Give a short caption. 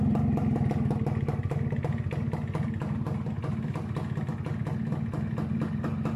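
Restored 1991 Yamaha SS110's two-stroke single-cylinder engine running on the stand.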